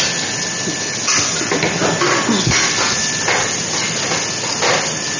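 Yardlong beans frying in oil in a frying pan under a glass lid, a steady sizzle with a few short pops scattered through it; the beans are nearly cooked.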